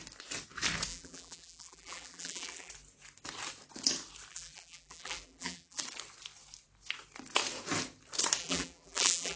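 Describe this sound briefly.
Thick glossy slime being kneaded, pressed and stretched by hand, giving clusters of sticky clicks, crackles and pops as trapped air pockets burst.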